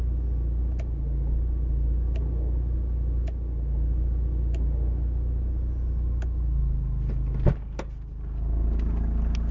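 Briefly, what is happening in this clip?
Mazda RX-7 FD3S 13B-REW twin-turbo rotary engine idling steadily.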